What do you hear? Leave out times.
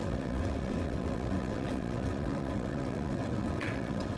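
Chicken and vegetable stew simmering in a frying pan on an induction hob, with a steady hum carrying a few faint whining tones. Sharp clicks come now and then as a utensil knocks against the pan while it is stirred.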